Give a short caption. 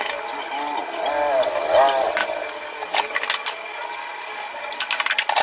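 Kitchen-counter handling of plastic cups and a small scoop in a powder tub.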